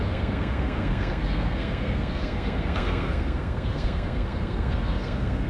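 Steady low rumble of a diesel locomotive running off to one side, with a few short high chirps over it and a brief click about two and a half seconds in.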